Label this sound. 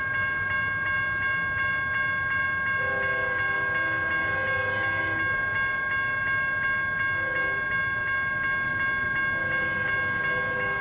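crossing bell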